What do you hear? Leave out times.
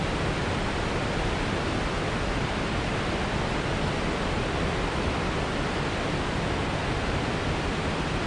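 Water rushing down a stepped concrete spillway cascade in full spring flow: a loud, steady, even rush with no pitch.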